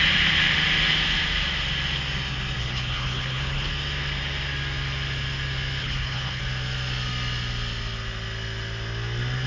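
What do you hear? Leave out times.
Snowmobile engine running under the rider.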